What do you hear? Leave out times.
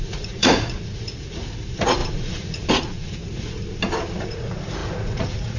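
Metal spoon stirring and scraping bread upma in a metal kadai.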